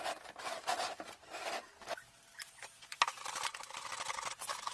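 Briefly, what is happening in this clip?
Marker tip rubbing in short strokes on a plastic jug.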